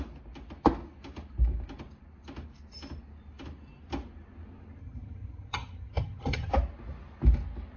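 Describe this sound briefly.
Metal parts of a Honda Dio AF18 scooter gearbox being handled: irregular clicks and knocks as a transmission gear is set into the aluminium crankcase and the gearbox cover is fitted over it.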